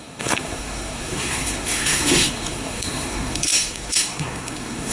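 A few sharp clicks and knocks, the two loudest close together about three and a half to four seconds in, from a small glass-jar wick burner being handled and set down on a wooden base.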